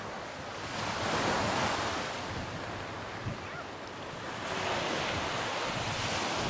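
Small sea waves breaking and washing up the beach, the surf swelling twice, about a second in and again past the middle, with wind rumbling on the microphone.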